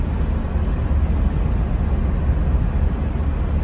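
Steady low rumble of road and engine noise inside a pickup truck's cab while driving at road speed.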